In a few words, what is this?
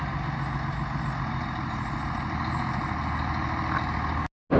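truck engine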